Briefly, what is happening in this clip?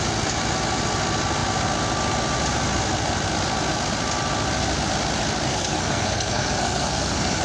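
Fiat 640 tractor's four-cylinder diesel engine running steadily under load, driving a thresher through its belt pulley, with the thresher's own hum and rattle mixed in. A faint thin whine comes and goes over the noise.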